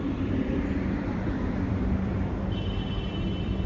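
City street ambience at night: a steady low traffic hum with a constant mechanical drone, joined about three seconds in by a faint high-pitched whine.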